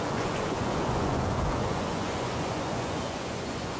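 Steady rushing of hurricane wind and rain, an even hiss with no separate events.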